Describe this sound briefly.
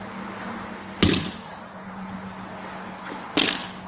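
Hatchet chopping firewood.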